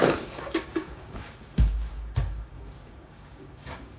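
Handling noise from a metal kettle being moved and set down: a scrape and a few clicks, then two dull thumps about two seconds in.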